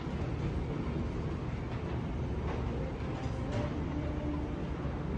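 Moving walkway running under foot with a steady low rumble.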